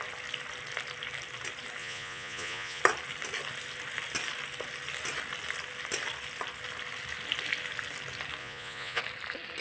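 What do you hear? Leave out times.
Chopped onions sizzling in hot oil in a kadhai, stirred with a flat steel spatula that clicks and scrapes against the pan now and then.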